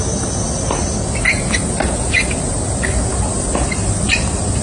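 Tennis rally: four sharp racket-on-ball strikes about a second apart, the one near the middle the loudest, over a steady high insect drone.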